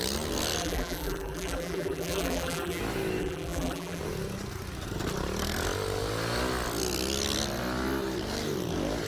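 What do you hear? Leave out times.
Kawasaki KLX 110 pit bike's small four-stroke single-cylinder engine being ridden hard, its pitch rising and falling over and over as the throttle is opened and closed.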